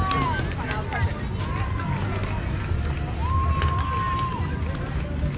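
Several high voices shouting and calling across a softball field, with one long held call a little before the end. A steady low rumble of wind on the microphone runs underneath.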